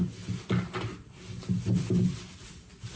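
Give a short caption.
Easter grass rustling and crinkling as hands push and fluff it into a plastic bucket, with irregular small knocks and scrapes from the bucket being handled.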